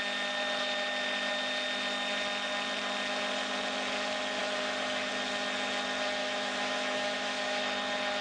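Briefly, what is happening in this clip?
Electric Vario Ecureuil AS350 scale model helicopter running at a steady head speed.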